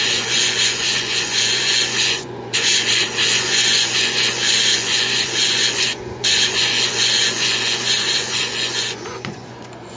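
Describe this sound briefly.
Hiss of Tamiya TS-14 lacquer being sprayed in long passes.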